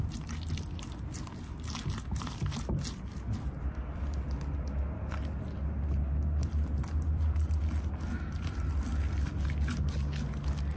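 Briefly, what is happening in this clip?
Gloved hands rubbing and smearing a thick seasoning paste over a raw whole lamb carcass.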